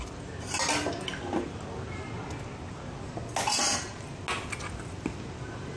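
Steel spoon and ladle clinking and scraping against a stainless-steel bowl and pot: a sharp clink at the start, a short clatter about half a second in, a longer rattle about three and a half seconds in and another clink soon after.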